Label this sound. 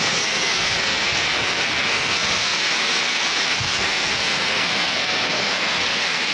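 ocean waves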